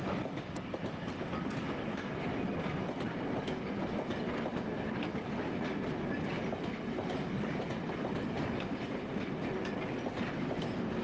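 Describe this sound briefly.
Coaches of a steam-hauled train rolling out over pointwork, wheels clicking steadily over the rail joints.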